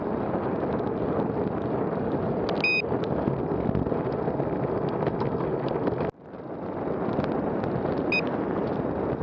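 Wind buffeting the microphone of a camera on a moving bicycle, a steady rushing noise with road noise under it. The sound cuts out abruptly about five and a half seconds in and swells back within a second.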